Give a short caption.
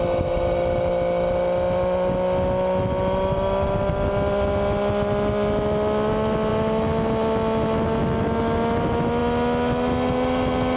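Sport motorcycle engine at track pace, heard onboard with wind noise.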